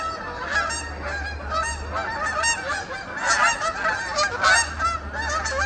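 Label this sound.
geese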